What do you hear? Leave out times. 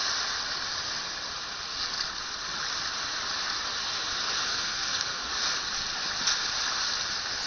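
Rushing, splashing whitewater around a kayak running a river rapid.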